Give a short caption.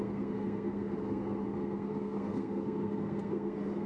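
Boeing 737 MAX 8's CFM LEAP-1B turbofan engines heard from inside the cabin.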